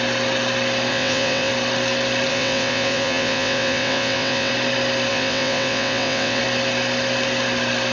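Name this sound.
vacuum cleaner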